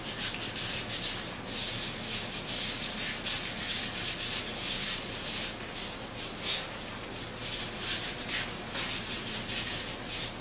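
Hands rubbing shaving lather over a freshly clipped, stubbly scalp: quick, uneven scratchy strokes, several a second.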